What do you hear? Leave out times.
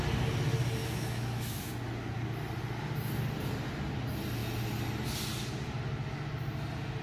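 GO Transit bilevel commuter train pulling out along the platform.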